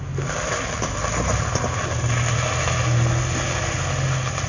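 Onion, garlic, ginger and green chillies frying in oil in a large wok over a wood fire: a steady sizzle that swells up about half a second in. A low hum runs underneath.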